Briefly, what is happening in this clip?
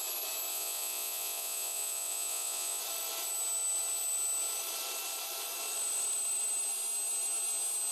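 Small homemade jet engine running steadily on a test stand: a loud, even rushing noise with a high whine whose pitch shifts slightly a few times.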